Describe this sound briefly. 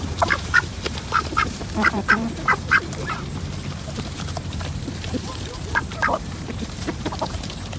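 Ducks quacking and chickens clucking as a mixed backyard flock feeds.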